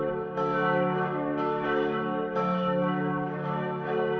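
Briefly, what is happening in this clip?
Church bells ringing.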